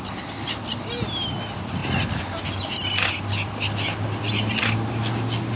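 Seagulls calling, in short scattered cries over a steady low hum.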